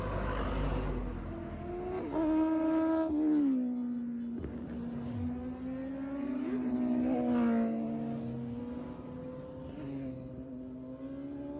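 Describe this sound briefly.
Sport motorcycle engines revving hard in high-speed flybys, the engine pitch climbing and falling repeatedly with about four loud peaks.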